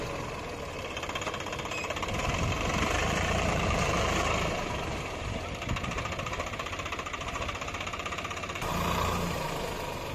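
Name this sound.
tractor engine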